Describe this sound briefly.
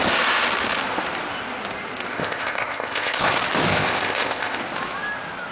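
Aerial fireworks shells booming high overhead.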